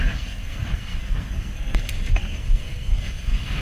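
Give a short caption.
Wind buffeting the microphone: a low rumble that comes and goes in gusts.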